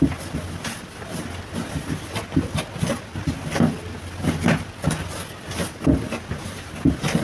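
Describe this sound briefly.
Dough being kneaded by hand on a floured worktop.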